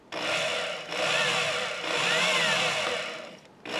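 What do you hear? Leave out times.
Handheld power drill running in several bursts.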